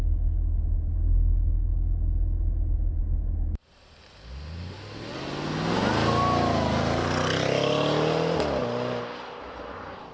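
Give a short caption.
Jaguar F-Pace SVR's supercharged 5.0 V8 under hard acceleration, heard from inside the cabin as a loud low drone whose pitch climbs and drops back at the gear changes. After a sudden cut, the same engine is heard from the roadside, rising in pitch through the gears as the car accelerates toward the camera.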